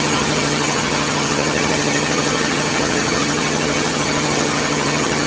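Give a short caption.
Bandsaw mill running steadily: a constant mechanical hum of several fixed pitches with a hiss over it, with no distinct cuts or impacts.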